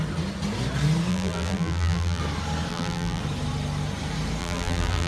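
Compact demolition derby cars' engines revving as they drive around the dirt arena, the pitch rising and falling.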